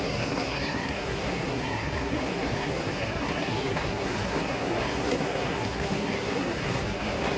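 Steady rush of a waterfall's falling water, with a few faint high chirps over it.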